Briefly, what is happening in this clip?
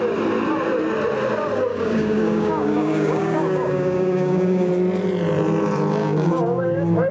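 Several bilcross stock cars racing on a gravel track, their engines held at high revs, rising and falling in pitch as they accelerate and lift.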